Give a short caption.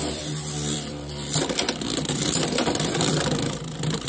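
Two Beyblade X spinning tops, Helm Knight and Talonterra, spinning in a plastic Beyblade X stadium: a steady whirring hum with scattered sharp clicks as they strike each other.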